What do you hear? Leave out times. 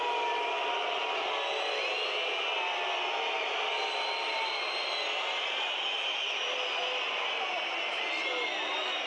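Large stadium crowd cheering and shouting, a loud, steady mass of voices with single long shouts carrying above it.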